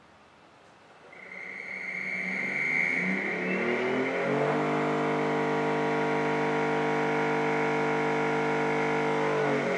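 Nidec BLDC servo motor, shaft-coupled to a second motor through a torque sensor, spinning up under torque-mode current control with a rising whine. It holds steady at its 3000 RPM speed limit, then winds down as the command returns to zero, a steady high tone sounding alongside the whole run.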